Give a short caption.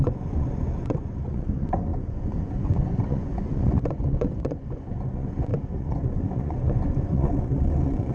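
Riding noise picked up by a bicycle-mounted camera: a steady low rumble of wind over the microphone and tyres on concrete sidewalk, with scattered clicks and rattles from the bike.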